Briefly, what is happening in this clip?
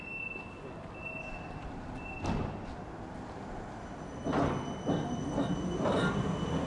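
City tram sounds in the street.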